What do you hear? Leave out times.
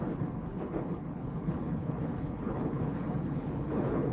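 Electric train running along the line, heard from inside the rear of the train: a steady rumble of wheels on rail with scattered clacks over rail joints.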